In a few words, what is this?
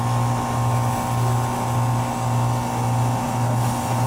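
machine hum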